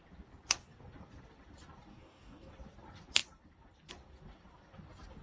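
Three sharp single clicks of a computer mouse, about a second in and twice more a little past the middle, over faint room hiss.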